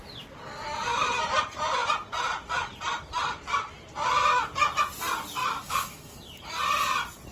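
Chicken cackling: about half a second in, a run of quick, repeated clucks, with a longer drawn-out call near the end.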